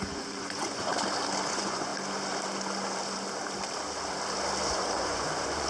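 Seawater rushing and splashing around a sea kayak's bow as it surges through a rocky gap: a steady churning wash with small splashes, a little louder near the end.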